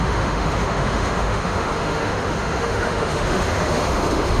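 Shallow stream riffle rushing steadily past, heard close to the water. A brief high-pitched buzz comes in near the end.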